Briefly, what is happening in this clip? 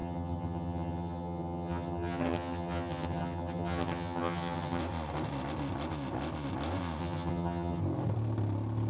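Custom motorcycle engine with an open bellmouth intake being revved again and again, its pitch climbing and falling back with each twist of the throttle.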